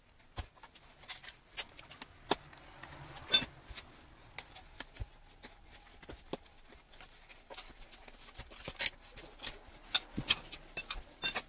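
Sparse clicks, taps and knocks of hands and a small metal lever working a Xiaomi M365 scooter tyre on its wheel rim, the sharpest knock about three seconds in.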